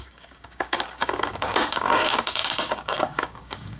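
Clear plastic packaging crinkling and clicking as it is handled and pulled apart by hand. The crinkling is busiest about halfway through.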